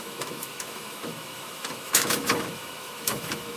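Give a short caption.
Carpentry work on wooden roof trusses: a run of irregular knocks, taps and clicks, some in quick clusters.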